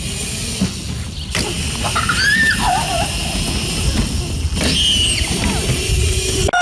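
A child's small dirt bike running steadily as it is ridden around a yard. A rooster starts crowing loudly right at the end.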